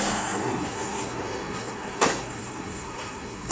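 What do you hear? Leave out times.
Workshop background noise.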